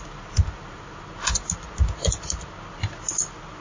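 Computer keyboard typing: about a dozen short keystrokes in small irregular groups with pauses between them.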